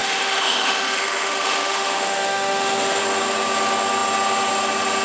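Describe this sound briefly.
Weinig four-sided planer running steadily, its electric motors and spinning cutterheads giving a loud whine of several steady tones.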